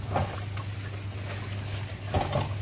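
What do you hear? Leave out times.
Kitchen clatter of dishes and utensils at the sink, irregular clinks and knocks while kailan leaves are washed.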